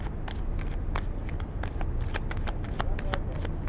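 A deck of tarot cards being shuffled by hand: a run of quick, irregular soft clicks and riffles.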